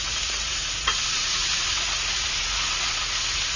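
Thick slabs of hanwoo beef sizzling steadily on a hot round grill plate, with a single small pop about half a second in.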